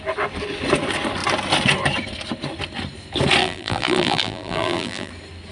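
Irregular clattering, knocking and scraping of things being handled and shifted in the gap behind a refrigerator, with the loudest knocks near the middle.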